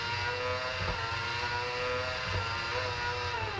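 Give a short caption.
Kartcross buggy's motorcycle-derived engine heard onboard at race pace, its pitch climbing hard and dropping again and again through gear changes and braking for corners.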